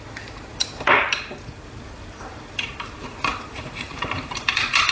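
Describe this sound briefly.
Hands handling a plastic power-outlet housing and a screwdriver on a plywood bench.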